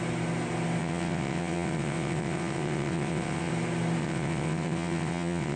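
Hamilton Beach countertop microwave oven running on a heating cycle: a steady low electrical hum under an even whir from its cooling fan.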